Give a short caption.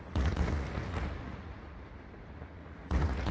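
Aerial firework shells bursting.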